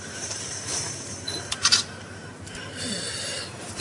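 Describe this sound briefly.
Small clicks and short scrapes of a spatula working metal-repair putty onto a finned steel pipe.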